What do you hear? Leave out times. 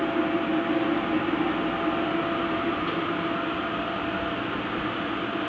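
Steady electrical hum with a fan-like hiss from a high-frequency plastic welder's cabinet, running idle between welds.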